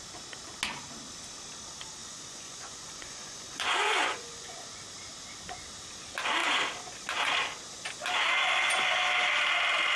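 Electric winch lowering a string of PVC well pipe, run from a pendant remote: a sharp click about half a second in, then the winch motor jogged in three short bursts and finally run steadily for about two seconds.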